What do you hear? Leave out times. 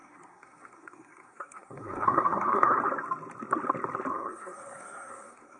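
Scuba diver breathing through a regulator underwater.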